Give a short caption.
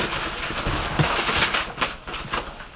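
Handling noise from a curtain being put up: rustling and scraping with scattered sharp clicks and knocks.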